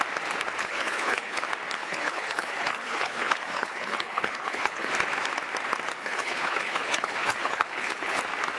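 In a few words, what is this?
applause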